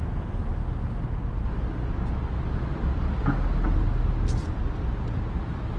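Street traffic rumbling steadily, a little louder about three to four seconds in, with a short hiss just after.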